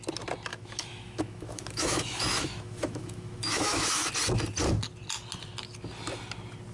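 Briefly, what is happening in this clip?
Power screwdriver driving screws back into a vacuum's plastic bottom plate, in several short runs of the motor, with clicks and handling noise between.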